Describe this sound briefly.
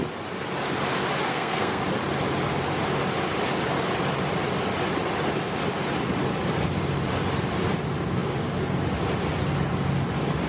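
Steady drone of a boat's engine, with the rush of river water and wind buffeting the microphone over it.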